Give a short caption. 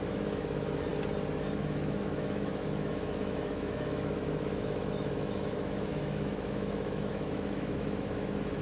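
Farm tractor engine running steadily under way on a dirt track, heard from inside the tractor's cab.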